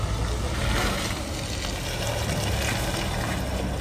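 Off-road vehicle's engine running steadily at low revs, with a rough, noisy rumble.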